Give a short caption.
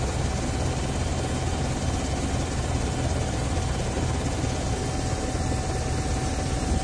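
Helicopter in flight: steady, loud rotor and engine noise with a thin, steady high whine.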